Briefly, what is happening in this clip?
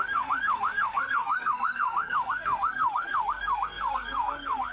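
Emergency vehicle siren.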